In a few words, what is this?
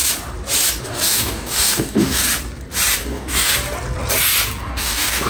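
broom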